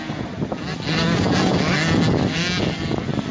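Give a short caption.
Motocross bikes' engines revving hard as they race past one after another, pitch climbing through each gear and dropping at the shifts, with brief lulls between riders.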